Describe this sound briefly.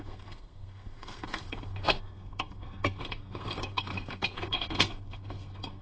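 Small metallic clicks and clinks as a screw is fitted into a black metal MOLLE panel by hand and turned with a small Allen wrench.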